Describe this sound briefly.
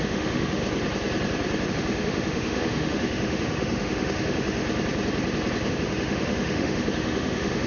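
Engine-driven rice milling machine running steadily while milling paddy, at an even, unchanging pace.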